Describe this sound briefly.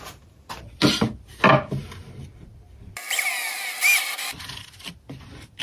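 Scattered sounds of hand work on plywood: a few sharp clicks and wooden knocks.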